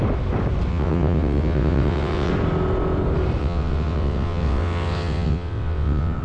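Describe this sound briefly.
Yamaha motorcycle engine running steadily on the move, with wind and road noise.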